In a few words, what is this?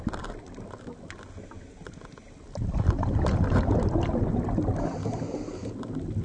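water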